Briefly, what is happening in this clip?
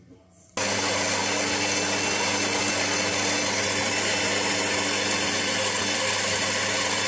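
Saeco PicoBaristo super-automatic espresso machine's built-in ceramic burr grinder grinding beans for a fresh cup, the first stage of brewing.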